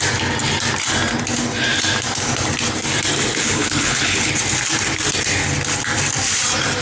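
Paper tea-bag envelope being handled, crumpled and opened by hand: a run of small crinkling crackles and clicks.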